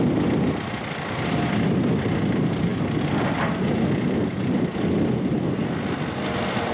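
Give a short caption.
A John Deere 6105E tractor's four-cylinder turbo diesel engine running steadily as the tractor is driven.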